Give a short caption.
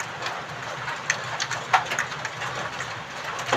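Steady rain, with many separate drops and drips tapping sharply throughout, over a low rumble that swells and fades.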